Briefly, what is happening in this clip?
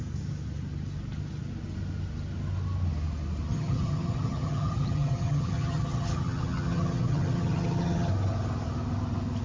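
A motor vehicle's engine running with a steady low hum.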